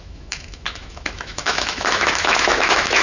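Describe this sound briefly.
Audience applauding.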